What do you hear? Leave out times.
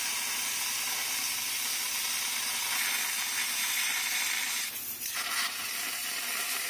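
20 kW fiber laser cutter (IPG source) cutting 50 mm mild steel with oxygen assist gas: a steady, loud hiss of the gas jet and burning steel through the cut.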